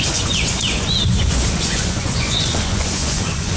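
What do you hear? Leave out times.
Outdoor background with a steady low rumble.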